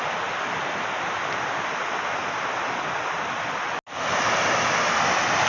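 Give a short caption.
Steady rushing of river water spilling over a weir and rocks.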